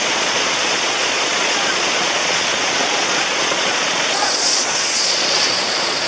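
Steady rush of muddy floodwater flowing over rocks, with a brief hiss about four and a half seconds in.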